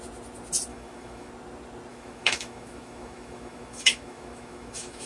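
Chalk rubbed across the back of a paper sheet in about five short, scratchy strokes, over a faint steady hum.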